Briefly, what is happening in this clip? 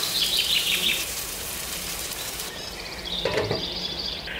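Zucchini and minced-meat fritters frying in hot oil in a pan: a steady, quiet sizzle.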